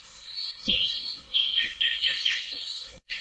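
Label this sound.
bird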